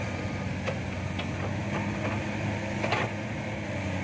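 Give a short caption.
Diesel engine of heavy earthmoving machinery running steadily with a low hum, the pitch shifting a little now and then. A few short sharp knocks sound over it.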